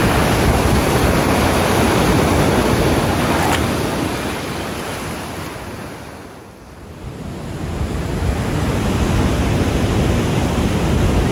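Ocean surf washing on a beach, a steady rushing that fades away about halfway through and swells back up.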